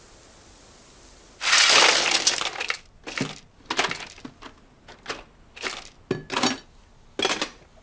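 Crushed ice crunching and rattling in a loud rush about a second in, followed by a string of short clinks and knocks as the ice and containers are handled.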